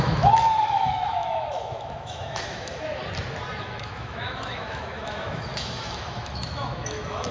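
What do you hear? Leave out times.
Indoor volleyball rally on a hardwood court: sharp hits of the ball and short sneaker squeaks, with players calling out.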